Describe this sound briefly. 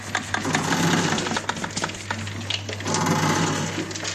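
Soap mixer running with a steady hum while soap chips clatter down its steel chute into a steel bowl.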